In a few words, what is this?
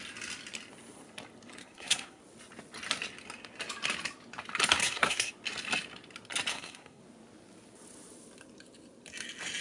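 toy train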